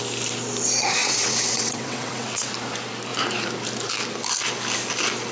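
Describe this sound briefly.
A person biting into and chewing a piece of battered fried fish.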